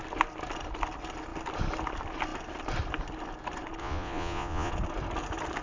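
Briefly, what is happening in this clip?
Mountain bike rolling over a dirt trail: a steady buzz from the rear freewheel hub ratcheting as it coasts, over tyre rumble.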